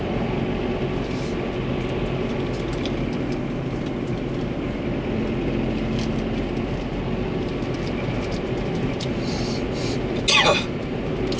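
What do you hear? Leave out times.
Renault Triber's three-cylinder petrol engine and road noise, steady while driving.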